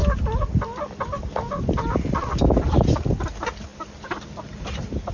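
Domestic hens clucking in a quick run of short calls, thinning out after the first couple of seconds, with a low rumble on the microphone about halfway through.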